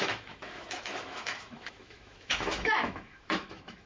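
Rustling of a snack bag as chocolate stars are poured into a glass bowl, then a thud a little past halfway and a brief squeal of a voice. Near the end comes one sharp tap as a dart strikes the spinning mystery-wheel dartboard.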